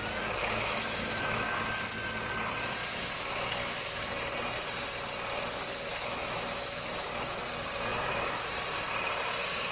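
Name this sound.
tree shaker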